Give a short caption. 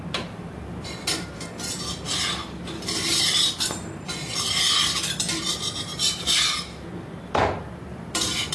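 Spatula scraping and clinking against a tawa griddle as a paratha is pressed and turned while it dry-roasts before any oil goes on. The sound comes in irregular bursts of scraping with a few sharp taps.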